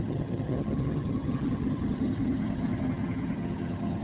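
1995 Honda CBR900RR's inline-four engine idling steadily.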